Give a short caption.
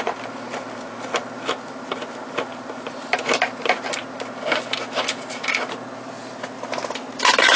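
Irregular clicks, taps and scrapes of a screwdriver working on the plastic instrument-cluster trim of a Chevrolet/Opel Captiva dashboard, with the hard plastic knocking as the trim is pried and lifted, over a steady low hum.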